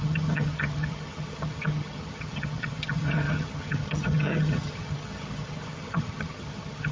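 Scattered light clicks and knocks of fishing rods and gear being handled in a small plastic boat. A steady low hum cuts out about a second in.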